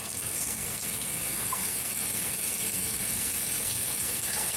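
Cold water running from a newly installed Moen pull-down kitchen faucet, through its aerator, into a sink basin: a steady splashing hiss that builds slowly as the flow is opened up. This is the first run of water through the new faucet after the supply is turned back on.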